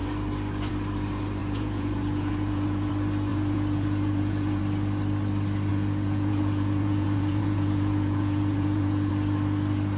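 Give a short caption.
Steady low hum of reef aquarium pumps and equipment, with a faint hiss over it.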